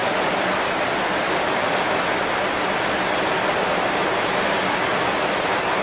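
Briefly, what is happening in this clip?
Heavy rain falling steadily on banana leaves, a dense, even hiss with no single drops standing out.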